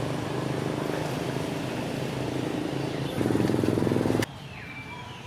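Macaque sounds over a steady low hum. About three seconds in, a louder, rapidly pulsing monkey grunt lasts about a second and cuts off suddenly. Faint whistling calls follow.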